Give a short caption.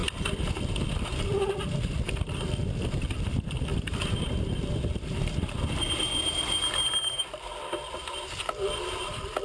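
A mountain bike rolling fast down a rough dirt and leaf-litter forest trail, heard from a camera mounted on the bike: heavy wind rumble on the microphone with a constant clatter of knocks and rattles from the bike and its knobby front tyre over the bumps.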